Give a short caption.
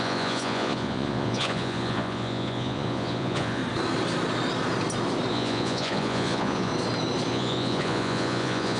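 Steady, loud factory machinery noise with a high squealing band, from a mesh-belt conveyor carrying coated aluminium frying pans through a curing oven.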